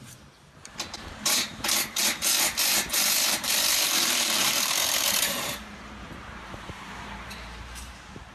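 Cordless impact tool unscrewing the mounting bolts of a rooftop solar water heater: about five short trigger bursts, then a steady run of about two seconds before it stops.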